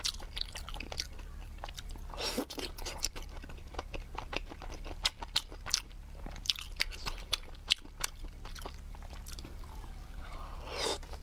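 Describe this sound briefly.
Close-miked mouth sounds of a person biting and chewing skewered food coated in chili sauce: a steady run of crisp, wet crunches and clicks, with a few louder bites spaced through. A steady low hum sits beneath.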